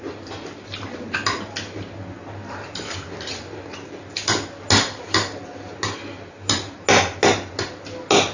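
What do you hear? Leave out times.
Fork clinking and scraping against a plate while twirling spaghetti.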